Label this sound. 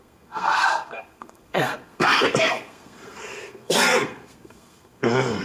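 cough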